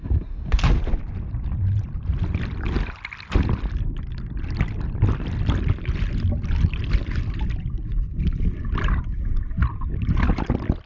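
A person hits a river feet-first after a cliff jump, with a sharp splash about a second in, followed by loud churning water and rushing bubbles heard from underwater. A few more surges of turbulence come as the body kicks back toward the surface near the end.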